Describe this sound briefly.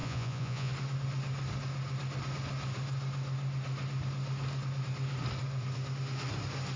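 Boat's outboard engines running steadily: a constant low hum over a wash of noise, unchanging throughout.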